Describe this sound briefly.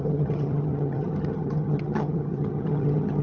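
Cabin noise of an Airbus A330-200 taxiing, heard from a window seat over the wing: a steady jet-engine hum with a constant whine.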